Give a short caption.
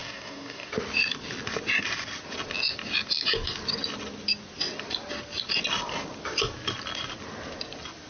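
A small knife scraping and cutting along a spiny cactus stem, trimming off the spines: crisp scratching and clicking in short bursts, with quieter spells between.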